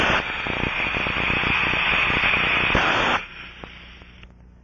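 Ultrasound heard through an Ultraprobe 2000 leak detector's earphone output: a loud rushing hiss with crackles, picked up while scanning pneumatic ducting. It cuts off sharply about three and a half seconds in, leaving a faint low hum.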